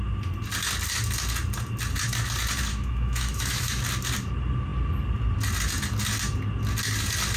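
Plastic 3x3 speedcube being turned rapidly by hand, its layers clacking in four bursts of quick turns separated by short pauses.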